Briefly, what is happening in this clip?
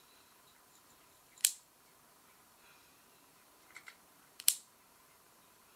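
Small pet nail clippers snipping a cat's claws.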